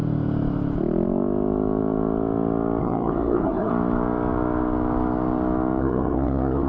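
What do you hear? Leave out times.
Yamaha Aerox 155 scooter's single-cylinder engine with an open muffler, running at high, steady revs during a top-speed run on a CVT set up with 11 g and 12 g roller weights, with wind noise underneath.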